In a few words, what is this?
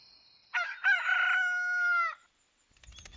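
rooster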